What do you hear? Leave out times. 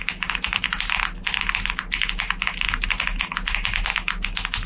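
Fast continuous typing on a gasket-mounted Mammoth75 mechanical keyboard with lubed and filmed Banana Split linear switches, a polycarbonate plate and GMK Modo Lite keycaps, no case PCB foam: a poppy sound, with a few short pauses.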